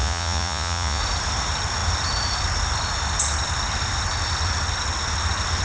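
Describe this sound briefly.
Evening outdoor ambience of insects calling: steady high-pitched trills with regularly pulsing chirps, over a steady low rumble.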